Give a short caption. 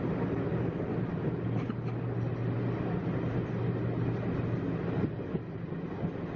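Passenger train running at speed, heard from the coach.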